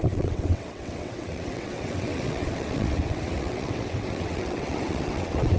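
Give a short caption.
Wind buffeting the microphone over the steady wash of surf breaking on rocks.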